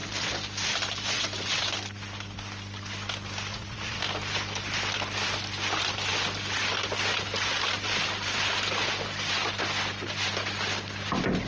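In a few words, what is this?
marching footsteps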